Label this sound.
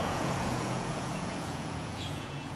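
vehicle engine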